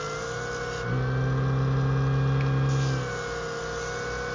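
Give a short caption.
Parkside 140-watt bench disc sander running steadily, its motor hum with a gritty scrape as a piece of epoxy resin is sanded on the 240-grit disc.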